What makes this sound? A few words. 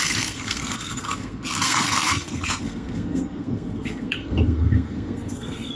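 eating noodles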